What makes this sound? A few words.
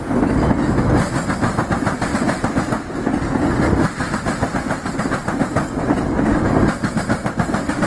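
passenger train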